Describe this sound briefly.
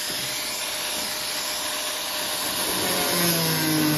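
Handheld electric angle grinder with a thin cut-off disc cutting along a metal sheet: a steady high hiss of the disc in the metal.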